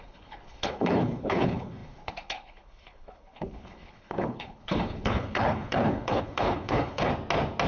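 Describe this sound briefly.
Claw hammer striking wooden boards in a long series of blows, some single and heavy.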